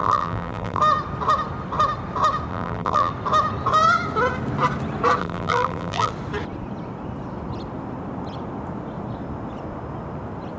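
Goose honking repeatedly, about two loud calls a second, stopping about six and a half seconds in. After that only steady outdoor background noise remains, with a faint small-bird chirp near the end.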